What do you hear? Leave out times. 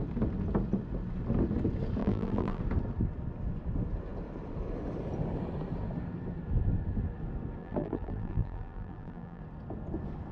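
Wind rushing over a GoPro's microphone while cycling, mixed with passing street traffic.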